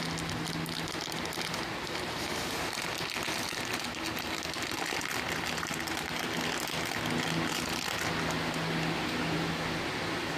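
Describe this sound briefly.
Shih Tzu chewing and mouthing a plastic biscuit wrapper.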